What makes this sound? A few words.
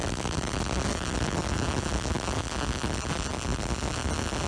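MIG welder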